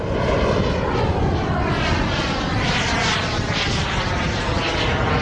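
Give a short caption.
Jet turbine of a radio-controlled Dassault Mirage 2000 model flying past, a continuous jet rush and whine.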